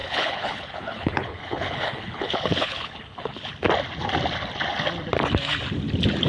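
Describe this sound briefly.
Water sloshing and splashing as people wade through a shallow muddy pond and drag a mosquito net through it, with a few sharp clicks and knocks.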